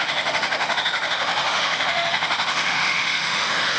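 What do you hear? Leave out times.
Farm tractor's engine running flat out under heavy load while it drags a weight-transfer pulling sled through mud. Loud and steady.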